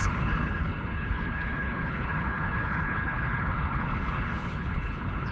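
Wind buffeting the microphone: a steady, uneven low rumble, with a thin steady high-pitched whine running above it.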